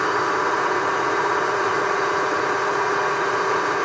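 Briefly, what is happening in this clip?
A steady mechanical hum made of several constant tones, unchanging throughout.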